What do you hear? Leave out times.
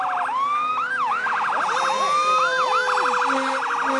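Several fire-apparatus sirens sounding at once as the vehicles pass. Overlapping rising wails and stretches of rapid yelp are layered over a long, low siren tone that slowly falls in pitch.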